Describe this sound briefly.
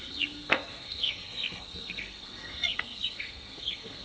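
Chickens calling: many short peeps that slide downward in pitch, with occasional low clucks, over a steady high insect hum. A few sharp knocks sound now and then.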